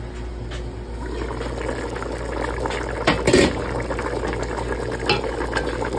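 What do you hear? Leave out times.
A wooden spoon stirring chunks of beef in a simmering pot, with scattered knocks of the spoon against the pot.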